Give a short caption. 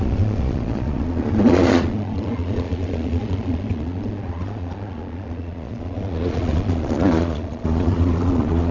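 Low, steady rumble of racing engines.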